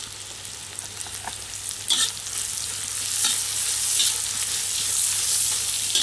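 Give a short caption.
Food stir-frying in a hot wok: a steady sizzle with a metal skimmer repeatedly scraping and tossing against the wok.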